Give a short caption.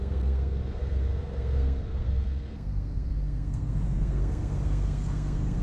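Sailboat's inboard engine running steadily under way, with wind and the wake's water rushing along the hull.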